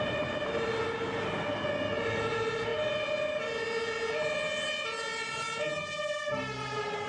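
German fire engine's two-tone siren (Martinshorn) sounding in city traffic, a low and a high note alternating evenly about every half second. A second, higher-pitched two-tone siren overlaps in the later part.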